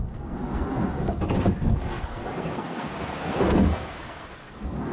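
Rowing eight under way: water rushing along the hull and oars working through the stroke, with wind buffeting the microphone. The sound surges with the strokes, loudest a little under four seconds in, then falls away briefly before picking up again.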